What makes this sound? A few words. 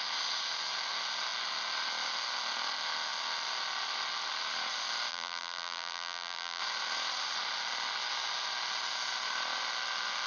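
radio static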